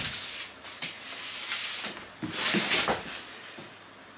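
Cardboard boxes, each holding a heavy LiFePO4 battery cell, being pulled out of a carton and set down on a tile floor: cardboard rustling and scraping with a few dull knocks, the loudest cluster about three seconds in.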